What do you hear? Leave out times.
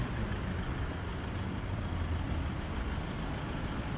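Street traffic with a steady low rumble.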